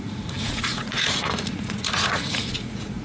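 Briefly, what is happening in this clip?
Paper planner stickers being peeled from their sheet and pressed onto a planner page: faint, scattered rustles and light taps.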